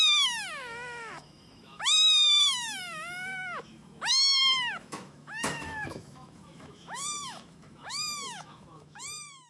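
Young calico kitten mewing repeatedly, six high-pitched mews. The first three are long and loud, with the pitch arching and falling. After a brief scratchy noise about five and a half seconds in come three shorter, fainter mews.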